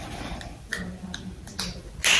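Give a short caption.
Cotton fabric pieces being handled and shifted on a sewing table: irregular rustling, with several short sharp knocks and clicks as things are moved and set down.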